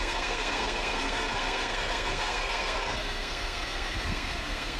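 Steady radio static and hiss from a spirit box sweeping through radio frequencies, over a low electrical hum; the static changes character about three seconds in.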